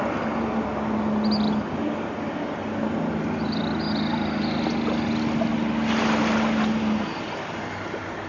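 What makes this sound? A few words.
boat engine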